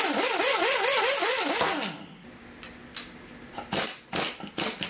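Air impact wrench hammering for about two seconds, its pitch wobbling, as it runs down the bottom bolt of a dirt bike fork leg. A few short sharp sounds follow near the end.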